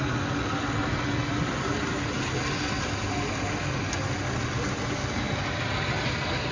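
A steady engine-like drone with a low hum under general background noise, and one brief click a little past halfway.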